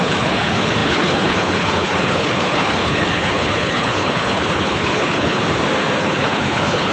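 Steady, even rushing noise of a large indoor shopping-mall atrium, with no distinct events standing out.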